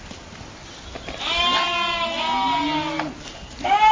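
Goats bleating: a long bleat starting about a second in, then a second, louder bleat near the end.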